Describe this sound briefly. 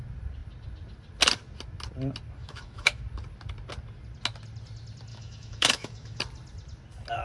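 Sharp metallic clicks and clacks of a Beretta ARX100 rifle being handled as its 10.5-inch quick-change barrel is fitted back into the receiver and locked in place.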